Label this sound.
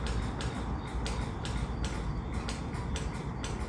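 freight train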